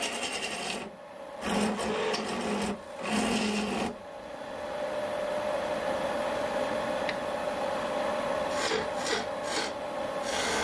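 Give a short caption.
A turning tool cuts a spinning wooden blank on a wood lathe, giving a steady scraping hiss of shavings coming off. The cut breaks off briefly several times as the tool is lifted and moved along the rest.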